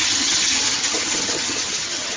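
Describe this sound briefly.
Boiled potato pieces sizzling in a stainless steel frying pan over low heat, browning. A few light knocks come through the sizzle as more pieces are set into the pan by hand.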